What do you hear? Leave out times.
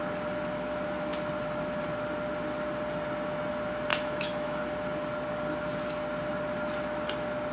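A steady hum with the scattered faint clicks and scrapes of a carving knife cutting into a wooden block, a few sharper clicks standing out among them.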